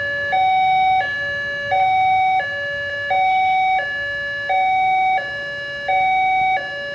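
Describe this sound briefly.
Railway level-crossing warning alarm from the signal's loudspeaker, sounding a two-tone hi-lo chime.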